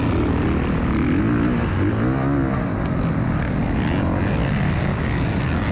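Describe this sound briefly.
Honda CRF450 dirt bike's single-cylinder four-stroke engine.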